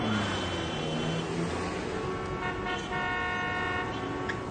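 Car horn sounding in one steady blast of about two seconds, starting about halfway in, over city traffic noise.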